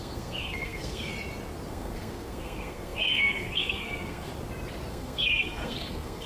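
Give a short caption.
Young chicks peeping.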